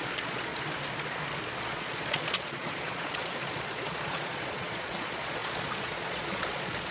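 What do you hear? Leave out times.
Shallow rocky creek running and babbling over stones.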